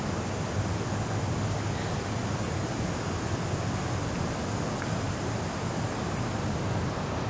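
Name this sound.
river rapids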